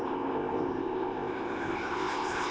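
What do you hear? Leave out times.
A pack of NASCAR Cup Series stock cars accelerating past on a restart, their V8 engines running together at full throttle as one loud, dense engine drone.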